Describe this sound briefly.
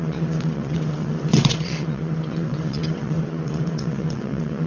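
Small clicks and taps of a plastic FPV drone frame and its parts being handled and fitted by hand.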